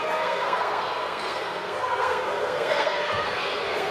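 A basketball being dribbled on a hardwood gym floor under a steady chatter of voices, the bounces coming through more plainly near the end.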